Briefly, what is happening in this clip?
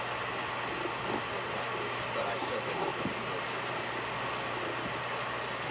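Steady ventilation and machinery noise filling a submarine control room.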